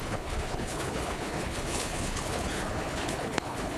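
Steady background hiss and hum of the meeting room and its microphones, with a sharp click about three and a half seconds in.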